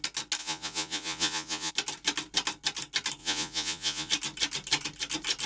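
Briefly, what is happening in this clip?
Bowl gouge roughing down a wobbling, off-centre green-wood blank on a wood lathe under heavy pressure.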